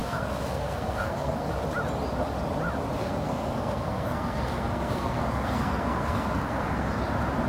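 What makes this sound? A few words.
horse hooves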